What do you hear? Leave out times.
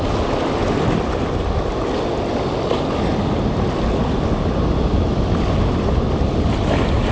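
Steady rush of whitewater pouring out of a dam's spillway, with wind buffeting the microphone.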